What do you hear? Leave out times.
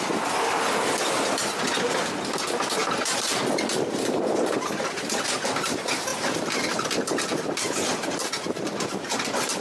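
Running noise heard from aboard a mini tourist road train: the open carriages rattle and clatter steadily as the train rolls along, with its engine running underneath.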